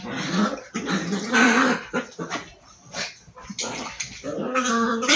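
A Chihuahua and a white Doberman Pinscher growling at each other in rough play, in bouts of rough, rumbling growls.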